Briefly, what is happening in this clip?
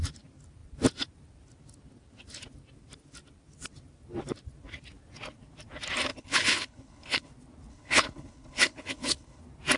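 Plastic Lego Technic beams and pins being handled and pressed together: scattered small clicks and snaps.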